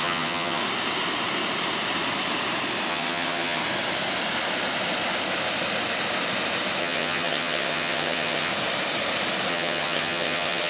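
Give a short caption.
Rushing water of a rocky creek and small waterfall.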